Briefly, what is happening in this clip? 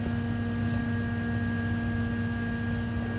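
A steady electrical hum, a low tone with a few fainter higher tones over a faint hiss.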